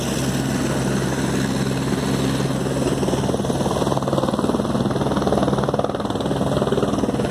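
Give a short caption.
A helicopter's engine and rotor running steadily as it lifts off the road into a low hover and moves off.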